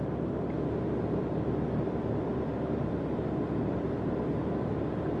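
Sailboat motoring with its sails stowed: its engine runs steadily, with wind rushing over the microphone. The sound starts abruptly just after the start.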